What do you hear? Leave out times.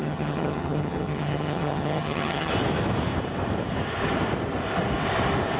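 Airbus A330-243's Rolls-Royce Trent 700 turbofan engines running as the airliner rolls along the runway after landing.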